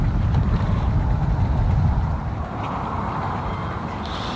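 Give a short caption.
Wind rumbling on the microphone across open water, with a soft hiss of water and paddling underneath.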